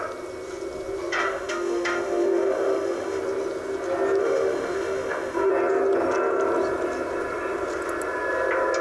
Tallinn, Baltijaam electrical pole - Tallinn, Baltijaam electrical pole (recorded w/ kessu karu)
hidden sound, contact mic recording of a tower holding electrical wires outside Nehatu Café at Tallinn's main train station